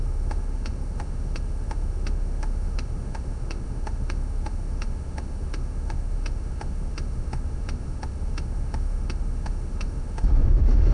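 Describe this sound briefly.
Jeep Wrangler engine idling, heard from inside the cab.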